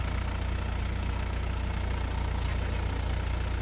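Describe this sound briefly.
Diesel engine of an ACE mobile crane running steadily, a low, even engine rumble that grows slowly louder.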